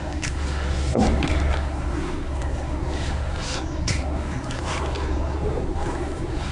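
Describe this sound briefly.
Eating rice and dal by hand: soft wet squishing of rice mixed with the fingers and scattered mouth and chewing sounds.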